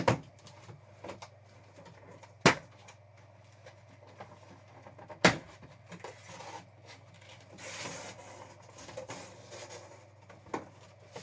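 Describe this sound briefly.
Handling noise: a plastic bag crinkling and items being shifted around inside a cardboard box, with scattered knocks and short rustles over a steady low hum.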